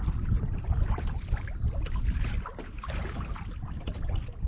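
Wind buffeting the microphone in gusts, with water splashing and lapping against the hull of a canoe moving over choppy river water.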